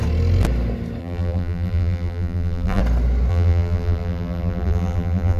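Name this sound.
skateboard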